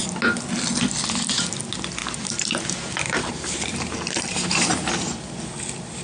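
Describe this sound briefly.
Rice moistened with soy-sauce marinade being stirred and mashed in a ceramic bowl with a spoon and chopsticks, close-miked: many small clicks and taps of the utensils on the bowl with wet squishing, and chewing in between.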